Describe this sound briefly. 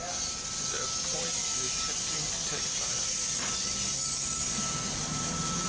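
Four-car NSW TrainLink V set double-deck electric train pulling out and running past close by.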